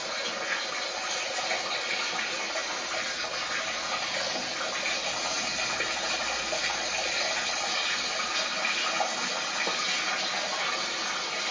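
Water jet from a hose spraying steadily into a steam ploughing engine's boiler, flushing out loose lime scale and rust during a boiler washout.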